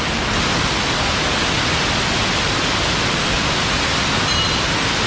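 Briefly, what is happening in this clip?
Waterfall in heavy flood flow, a thick torrent of water rushing down stone steps in a steady, loud rush.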